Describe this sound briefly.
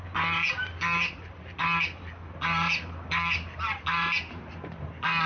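African geese honking loudly in a flock, long overlapping calls over one another.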